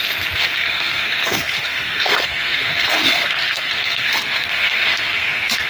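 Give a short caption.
Footsteps and brushing through forest undergrowth: leaves and twigs rustling and snapping in scattered bursts.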